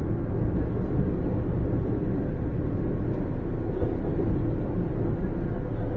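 Running sound of a JR 455 series express-type electric multiple unit heard from inside the car while cruising: a steady rumble of wheels on rail with a constant hum through it.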